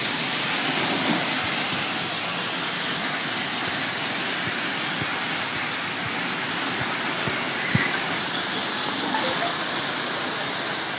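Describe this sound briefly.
Heavy rain pouring steadily onto a flooded road, with motor traffic passing through the water.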